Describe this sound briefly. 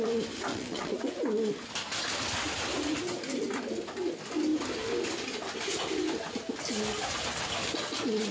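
Domestic pigeons cooing, several at once and overlapping.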